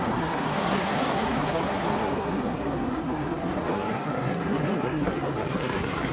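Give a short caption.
Paramotor engine and propeller running steadily in flight, heard as an even rushing drone.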